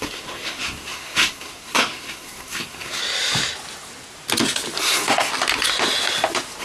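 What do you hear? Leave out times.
Handling noise from the opened hand mixer: scattered clicks and knocks of its plastic housing and parts.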